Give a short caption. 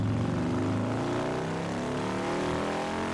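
Harley-Davidson Milwaukee-Eight 114 V-twin, fitted with a 002 cam and a Dr. Jekyll & Mr. Hyde slash-cut variable exhaust, running and being revved. The engine note holds steady.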